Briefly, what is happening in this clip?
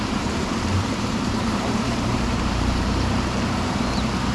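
Steady rush of water spilling over a concrete weir.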